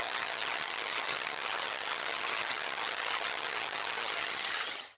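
River water rushing and splashing over rocks in a shallow stream, a steady hiss that cuts off suddenly near the end.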